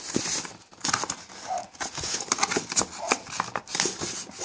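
Cardboard smartphone box being handled and its inner box slid out of the sleeve: irregular rustling and scraping of card with light knocks and clicks.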